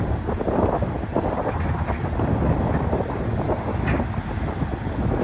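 Hitachi Zaxis 670LCH hydraulic excavator working at a dig: a steady engine rumble with irregular louder surges and a sharp knock a little after three and a half seconds in.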